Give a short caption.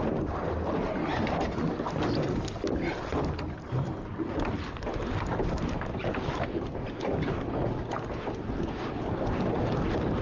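Wind and water noise on a small open fishing boat, with scattered knocks and clicks from the hull and tackle.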